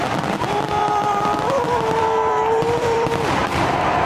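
Aerial fireworks crackling in a dense, rapid run of pops, glittering crackle shells bursting overhead. From about a second in, a long held pitched tone sounds over the crackle.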